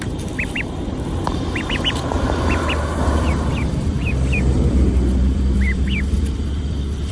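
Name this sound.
duckling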